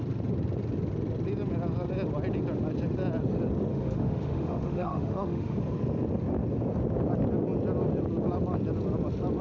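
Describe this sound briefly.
Suzuki 150cc single-cylinder four-stroke motorcycle engine running steadily under way, heard from the rider's seat along with road noise.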